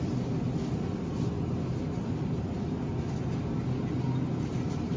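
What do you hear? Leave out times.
Steady low hum of supermarket background noise from refrigerated display cases and ventilation, with a few faint clicks.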